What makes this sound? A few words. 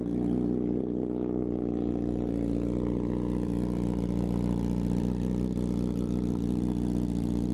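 motorcycle engine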